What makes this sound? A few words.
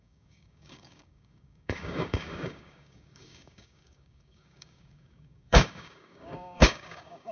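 shotgun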